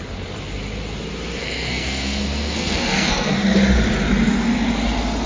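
A van driving past on the street, its tyre and engine noise swelling to a peak about three and a half seconds in and then fading.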